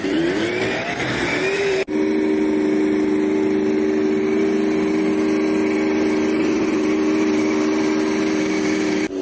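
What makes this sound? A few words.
tank engine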